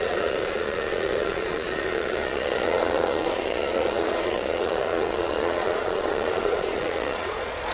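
Handheld hair dryer blowing steadily, then switched off near the end.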